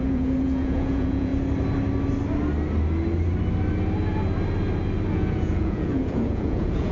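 2004 Gillig Phantom transit bus with a Cummins ISL diesel and Voith D864.3E automatic transmission, running under way with a steady low rumble. A drivetrain whine holds one pitch, sinks a little, climbs about two and a half seconds in and fades, and a shorter falling tone follows near the end.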